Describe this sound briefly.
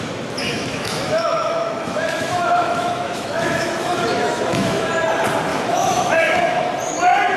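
A basketball bouncing and players and coaches making contact on a gym floor, with voices and echo of a large sports hall around them.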